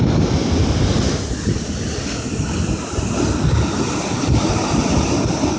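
Surf breaking and washing up a sandy beach, a steady hiss, with wind buffeting the microphone in irregular low gusts.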